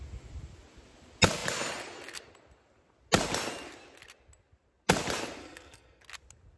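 Three shots from a Marlin 336 lever-action rifle in .30-30, about two seconds apart, each dying away over about a second, with faint short clicks after each shot.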